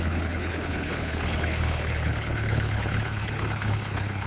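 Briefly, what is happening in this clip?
New Holland TL90 tractor's diesel engine running as the tractor drives about.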